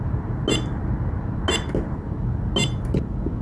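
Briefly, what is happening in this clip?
Battery spot welder firing weld after weld as its pen electrodes join two layers of 0.15 mm nickel strip to 18650 lithium-ion cells, a short sharp crack with each pulse.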